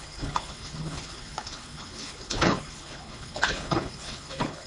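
Plastic slotted spatula scraping and knocking against a stainless steel pot while stirring, a soft stroke about once a second.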